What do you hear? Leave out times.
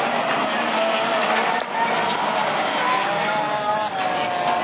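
Engines of a pack of small hatchback race cars racing on a dirt track, several engine notes revving high and rising and falling together as the cars accelerate and lift through a corner.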